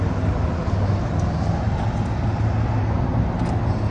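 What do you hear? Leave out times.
Vehicles running at a roadside traffic stop, giving a steady low hum with passing road traffic.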